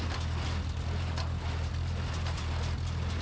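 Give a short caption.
Farmall M tractor's four-cylinder engine running steadily under load, with the New Holland Hayliner 269 square baler clattering and knocking behind it as it picks up and packs hay.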